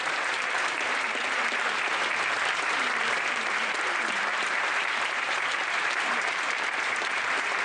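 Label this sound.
applause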